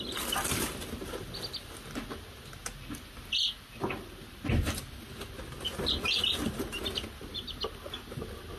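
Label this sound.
chick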